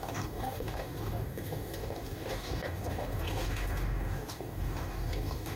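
Dog eating from a stainless steel bowl: faint, irregular small clicks of tongue and teeth on the metal, with one sharper click about three seconds in.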